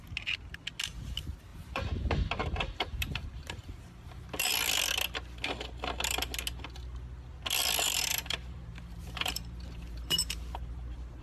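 Socket ratchet wrench clicking as it works the bolts on a lawn mower's self-propel gearbox cover: two bursts of rapid ratchet clicking, about three seconds apart, among scattered metal clicks and knocks of the tool on the bolts.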